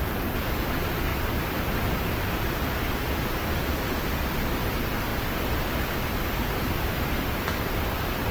Soundscapes > Urban
250811 05h04 Albi Passerelle du pont (behind an arch) - NT5-o
Subject : Date YMD : 2025 August 11 Early morning : Location : Albi 81000 Tarn Occitanie France. NT5 with a omni capsule (NT5-o). Weather : 24°c ish 60% humidity clear sky, little to no wind (said 10km/h, most locations I was was shielded) Processing : Trimmed and normalised in Audacity.
2025, 81000, Albi, August, bridge, City, Early-morning, France, FR-AV2, Mono, Night, NT5-o, NT5o, Occitanie, Omni, Rode, Single-mic-mono, Tarn, Tascam, water